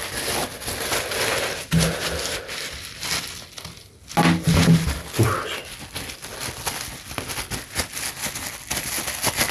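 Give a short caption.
Plastic bubble wrap being squeezed and popped by hand.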